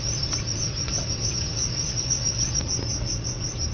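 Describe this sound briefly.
A cricket chirping steadily, a quick even train of high-pitched chirps, over a low steady hum with a faint tick or two.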